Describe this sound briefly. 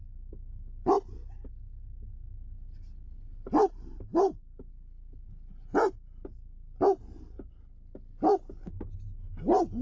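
German shepherd barking inside a car.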